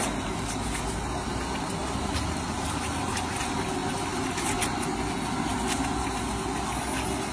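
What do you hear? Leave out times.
Dozens of boiled eggs frying in shallow oil on a large flat griddle, the oil sizzling and crackling steadily over a continuous low rumble.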